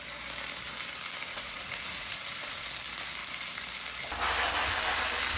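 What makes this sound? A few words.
frying pan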